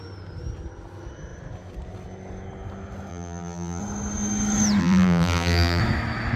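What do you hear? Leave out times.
A motor vehicle driving past.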